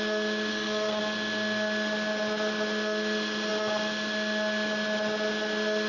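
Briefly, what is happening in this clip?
Wizmaker Artisan 01 desktop CNC router engraving pine with a 30-degree V-bit. The spindle runs steadily under a constant hum.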